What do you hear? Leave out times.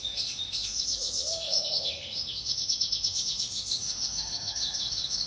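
A caged wild-caught songbird singing a long, fast, unbroken run of high chirps and trills.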